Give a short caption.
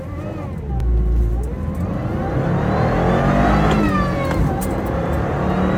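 Supercharged Subaru FB25 flat-four with an Eaton M65 supercharger accelerating hard at full throttle, heard from inside the cabin.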